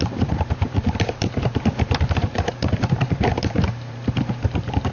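Computer keyboard typing: a quick, uneven run of keystrokes that thins out about four seconds in.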